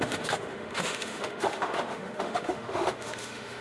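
Foil-wrapped baseball card packs rustling and clicking as they are handled, slid out of their cardboard box and set down in a stack: a run of short, irregular crinkles and light taps.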